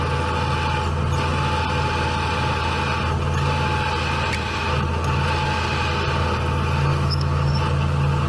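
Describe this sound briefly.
Vertical milling machine's spindle running as a 3/8-inch twist drill bores through a steel sleeve.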